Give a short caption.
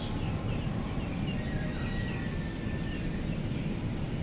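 Outdoor ambience of small birds chirping, with many short high chirps coming and going over a steady low background noise.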